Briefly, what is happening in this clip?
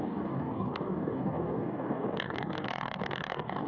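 Wind rushing and buffeting over the camera microphone on a road bike at about 40 km/h, over tyre noise.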